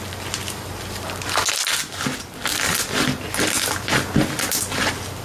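Crunchy bead-filled slime being squeezed and pressed by hand. A loud burst of crackling comes about one and a half seconds in, then a run of small crackles and pops.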